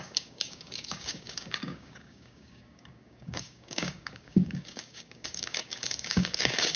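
Plastic shrink-wrap being torn and peeled off a metal Poké Ball tin, crinkling and crackling in irregular fits. There is a lull of about a second just before the middle, and the crinkling comes thicker over the last few seconds.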